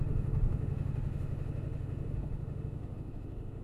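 Indian Challenger motorcycle's V-twin engine running while riding, a steady low pulsing rumble that slowly grows quieter.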